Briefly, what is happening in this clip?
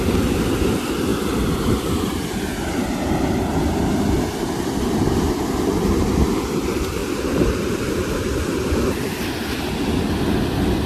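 Loud, steady rushing of flowing river water.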